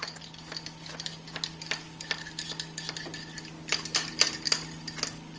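Metal cleaning rod with a dry patch being pushed and worked through the bore of a .45 caliber muzzleloading pistol barrel, giving irregular light metallic clicks and taps. The clicks come thickest from about three and a half to five seconds in.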